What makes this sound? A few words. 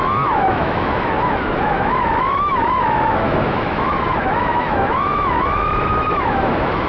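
racing drone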